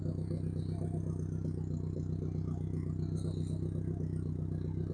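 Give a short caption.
Saab B204 turbocharged four-cylinder engine in a Corsa B, idling steadily through its exhaust.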